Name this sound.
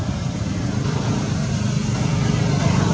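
vehicle engine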